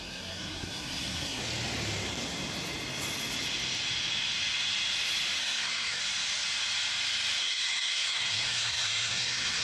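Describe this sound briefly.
Steam locomotive No. 80104, a BR Standard Class 4 2-6-4 tank engine, letting off a steady hiss of steam as it sets off, growing louder.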